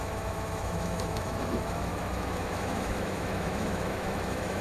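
Steady low hum and hiss of background noise, with a couple of faint clicks about one and a half seconds in.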